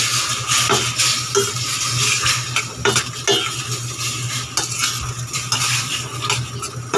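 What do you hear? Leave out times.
A metal spoon stirring squid in a stainless-steel wok, with repeated clanks against the pan over the sizzle of the squid cooking in its sauce.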